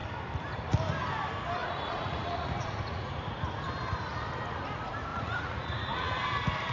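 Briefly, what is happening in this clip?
Busy volleyball tournament hall: a constant din of many voices, with players and spectators calling out, over sharp scattered thuds of volleyballs being struck and landing on several courts, in a large hall.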